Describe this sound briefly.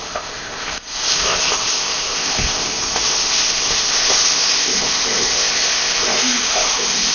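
Cornstarch-dusted spot prawn heads frying in oil in a cast-iron skillet.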